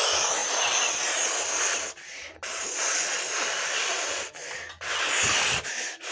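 Loud rushing noise of something rubbing against the phone's microphone, in long stretches broken by a few short gaps.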